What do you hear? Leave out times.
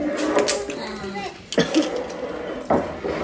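Children talking quietly at a table, broken by about four sharp knocks, tableware being handled on the wooden tabletop.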